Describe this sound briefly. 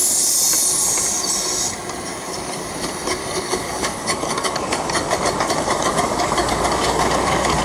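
15-inch-gauge live steam locomotive pulling a train away.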